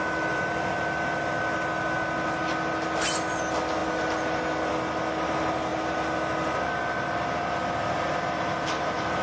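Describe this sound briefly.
A machine running steadily: a constant hum with a steady whine held at a fixed pitch, and a few faint clicks.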